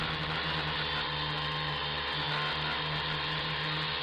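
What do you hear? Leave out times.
Tricopter's three electric motors and propellers running steadily, heard close on the craft's own camera microphone.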